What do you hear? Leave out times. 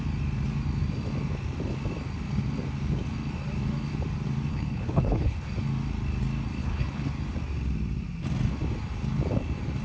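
Zero-turn riding mower's engine running steadily.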